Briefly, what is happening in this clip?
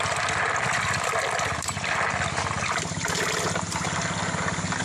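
Water splashing and sloshing in irregular bursts, over a steady low hum.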